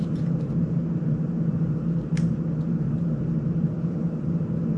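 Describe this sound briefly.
Small clicks and taps of hands working on a small FPV drone's frame and parts, over a steady low hum in the room.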